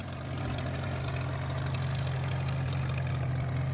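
1944 Farmall A tractor's four-cylinder engine running steadily under a light throttle as the tractor is driven. It gets slightly louder about half a second in.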